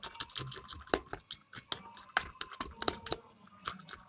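A spoon stirring crushed Lay's potato chips into beaten egg and chopped onion in a stainless steel bowl: quick irregular scraping and clicking of the spoon against the metal, with the chips crunching.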